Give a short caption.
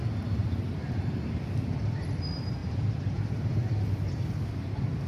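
Steady street ambience: the constant rumble of road traffic, with faint voices mixed in.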